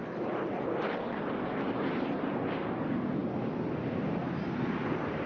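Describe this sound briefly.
Kawasaki T-4 jet trainers flying overhead: the loud, steady rush of their twin turbofan engines.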